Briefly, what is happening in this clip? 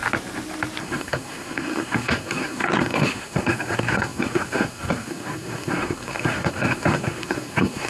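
A parcel's packaging being torn and ripped open by hand: scattered crinkles, clicks and rustles.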